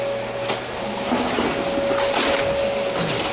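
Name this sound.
machine whir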